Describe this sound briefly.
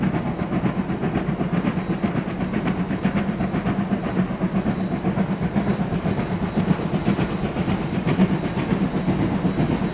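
Victorian Railways A2-class 4-6-0 steam locomotive working up a grade, its exhaust and running noise growing steadily louder as it approaches.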